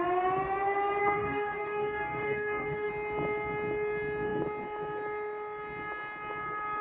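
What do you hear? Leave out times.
Civil defense siren on its monthly test.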